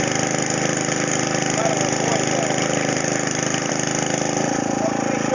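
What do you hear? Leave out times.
Husqvarna DRT900E rear-tine rototiller's small gasoline engine running steadily. Its note shifts a couple of times but does not stop.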